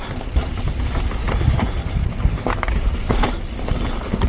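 Mountain bike rolling fast down a rocky dirt trail: a steady low rumble of tyres over the ground, broken by about half a dozen sharp clattering knocks as the bike rattles over rocks and roots.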